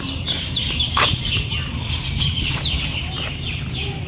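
Birds chirping in quick succession, a stream of short, high, falling chirps, over a steady low rumble. There is a single sharp click about a second in.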